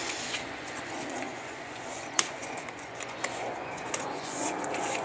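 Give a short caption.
Cardboard shipping box being opened by hand: rustling and scraping of the cardboard flaps and packing tape.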